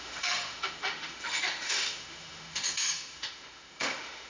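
A run of irregular sharp metallic clanks and knocks from tools and steel suspension parts being worked on under a car, the loudest about half a second in and another sharp knock near the end.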